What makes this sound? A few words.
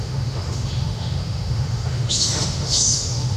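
monkey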